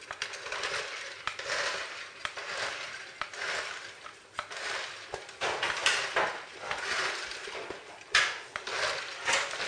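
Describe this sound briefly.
Irregular plastic clattering and rattling of a toy car pushed and nosed by Czechoslovakian wolfdog puppies on a tiled floor, louder in a few clusters.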